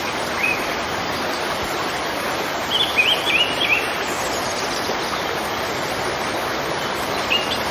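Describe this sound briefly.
Steady rush of a forest waterfall, with a few short bursts of rapid, high bird chirps over it.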